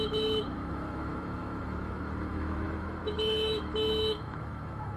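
Bajaj Pulsar NS125 motorcycle riding slowly, its engine running steadily, with two quick bursts of horn beeps, one right at the start and another about three seconds in; the beeps are the loudest sound.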